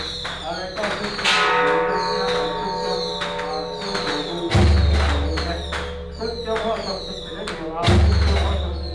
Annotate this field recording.
Firecrackers and fireworks, Many people gathered In the temple, Matsu Pilgrimage Procession